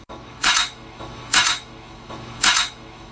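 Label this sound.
computer keyboard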